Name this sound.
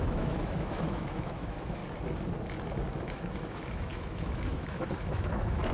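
rumble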